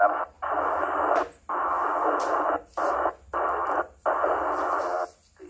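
VHF two-way radio receiver putting out six short bursts of hissy static through its speaker, each starting and stopping abruptly, as the squelch opens and closes on an incoming signal.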